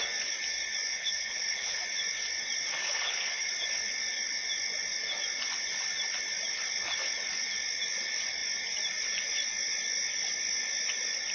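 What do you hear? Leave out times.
Steady high-pitched chorus of night insects, shimmering without a break.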